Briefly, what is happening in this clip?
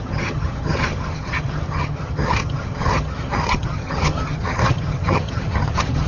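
Leatherman Signal multi-tool's partly serrated knife blade shaving curls from a stick of split firewood, making feather sticks for starting a fire.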